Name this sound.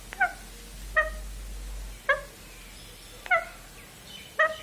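parakeet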